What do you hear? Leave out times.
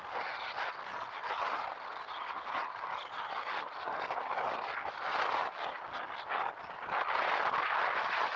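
Rush of wind and road noise heard from a moving motorcycle, a steady roar that swells and eases.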